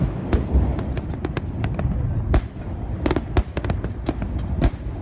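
Festive salute fireworks bursting and crackling overhead: an irregular string of sharp pops and bangs, several a second, over a continuous low rumble.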